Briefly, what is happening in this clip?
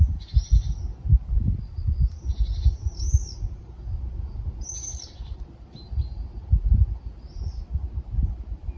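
Common swifts screaming, several shrill bursts of calls spread through the time, over irregular low thumping.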